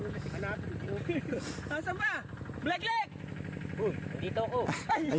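Several people talking among themselves in indistinct, overlapping voices over a steady low hum.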